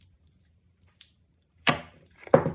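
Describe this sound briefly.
Hands handling cardboard and plastic boxes and fidget toys on a tabletop.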